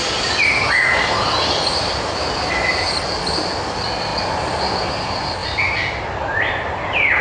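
Birds chirping over a faint outdoor hiss: a run of short high notes for most of the stretch, and a few brief falling chirps near the start and again near the end.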